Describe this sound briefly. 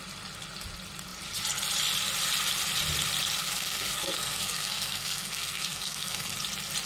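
Marinated fish steaks shallow-frying in hot oil in a pan.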